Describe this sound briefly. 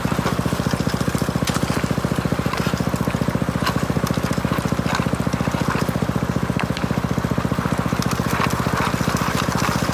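Small gas-engine water pump running steadily to feed a high banker, with water washing through the sluice and scattered sharp clicks of gravel and rocks.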